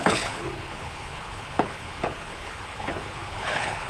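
Kitchen containers being handled and set down on a metal counter: about half a dozen sharp knocks and clatters, the loudest at the start and near the end, with a brief rustle just before the last.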